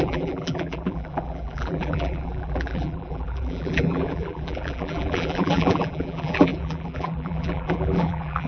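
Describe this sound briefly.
Corrugated plastic washing-machine drain hoses and plastic washer parts rustling, scraping and clattering as they are rummaged through and pulled out of a tangled pile in a pickup bed. A steady low hum runs underneath.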